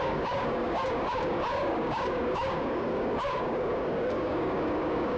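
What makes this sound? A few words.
dog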